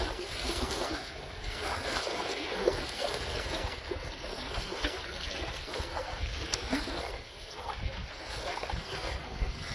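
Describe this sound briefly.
Steady low rumble of wind on the microphone in the rain, with light irregular rustling and patter as a wet magnet-fishing rope is pulled in hand over hand.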